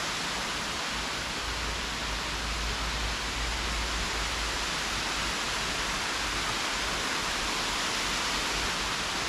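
Steady, even rush of a waterfall, with a low rumble from about one and a half to five and a half seconds in.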